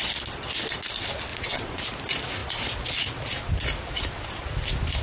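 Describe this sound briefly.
Loose soil and small stones being scraped and swept over a burnt patch of ground with a tool, a quick irregular run of gritty scrapes and pebble clicks.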